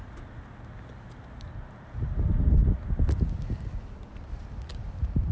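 Footsteps on asphalt with a low rumble of wind on the microphone that starts about one and a half seconds in.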